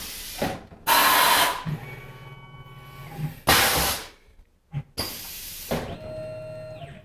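Tormach PCNC 1100's automatic tool changer running a tool change. There are four loud hisses of compressed air as the pneumatic drawbar releases and grips, and between them a steady motor whine as the carousel swings in under the spindle and back out.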